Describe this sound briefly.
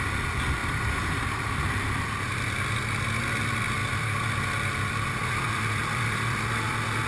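ATV engine running steadily under way along a flooded mud track, with tyres churning and splashing through water.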